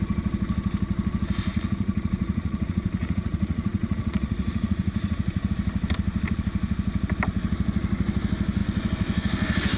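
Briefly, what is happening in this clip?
Yamaha Ténéré motorcycle engine running steadily, with a few short knocks.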